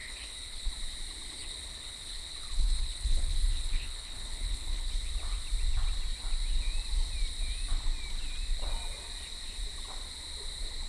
東源國家重要濕地, Mudan Township - Beside the wetland
Beside the wetland, Traffic sound, Birds sound, There is construction sound in the distance, Frog croak, Dog barking